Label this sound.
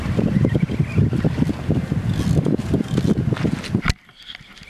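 wind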